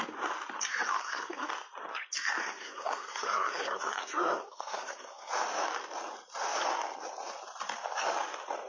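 Close-miked chewing and crunching of ice chunks coated in milk powder: a dense, continuous, irregular crackle of ice breaking between the teeth.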